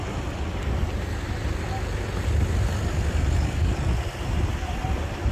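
Low, uneven rumble of road traffic.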